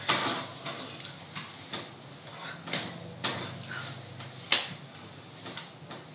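Hands tapping and brushing against the body and clothing while signing, giving soft, irregular clicks and rustles, with the sharpest tap about four and a half seconds in.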